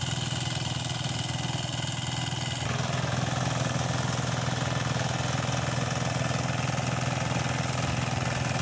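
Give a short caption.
Small single-cylinder diesel engine running steadily under load, driving a rice threshing machine.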